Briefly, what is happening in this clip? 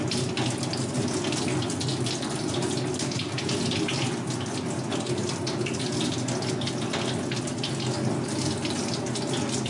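Tap water running from a faucet into a stainless steel sink and splashing over a turban shell rinsed under the stream.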